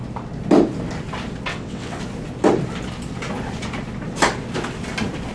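Classroom bustle of students putting notebooks away and getting laptops out: scattered knocks and clunks on desks, three louder ones about two seconds apart, with smaller clicks between.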